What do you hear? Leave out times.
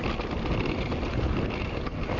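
Mountain bike clattering and rattling continuously over a rough, rocky dirt trail, with wind rushing over the action camera's microphone.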